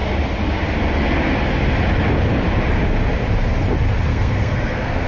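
Jet airliner engines at takeoff power: a loud, steady deep rumble with a hiss that swells in the middle and eases toward the end.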